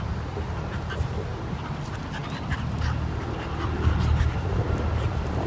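Dogs panting while play-fighting: a Staffordshire bull terrier–Rhodesian Ridgeback cross mouthing at a Husky–Pomeranian puppy rolling on its back.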